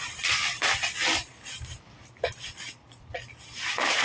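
Black plastic wrapping crinkling and rustling as it is pulled open by hand, in irregular scratchy bursts with a quieter stretch in the middle and a louder rustle near the end.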